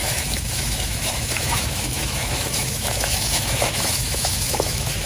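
Soft wet squishing and plastic-glove rustling as gloved hands rub a marinade of chilies and ginger into raw fish, with scattered small ticks over a steady hiss and low hum.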